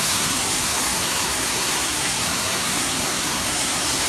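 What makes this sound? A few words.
waterfall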